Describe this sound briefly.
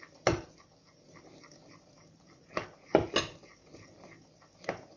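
A metal spoon clinks against a ceramic flour bowl and a glass mixing bowl, and a spatula taps the glass as flour is stirred into a wet batter.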